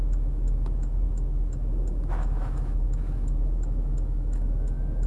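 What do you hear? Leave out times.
Inside a stopped car's cabin: a steady low engine and fan hum, with a fast, even ticking throughout and a few brief knocks.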